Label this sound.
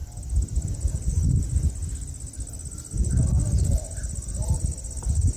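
insect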